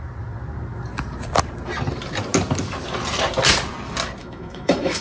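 Handling noise: scattered knocks and clicks, about six of them, the loudest about three and a half seconds in, over a faint low hum. No vacuum motor is running.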